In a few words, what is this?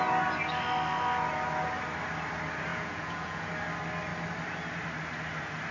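train horn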